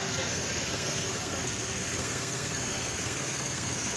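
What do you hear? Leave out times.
Loud, steady background noise with a low mechanical hum like an idling engine and faint, indistinct voices, starting and cutting off abruptly.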